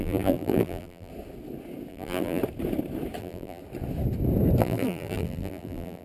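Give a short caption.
Snowboard sliding and carving through snow, a rough rushing noise that swells and fades with each turn.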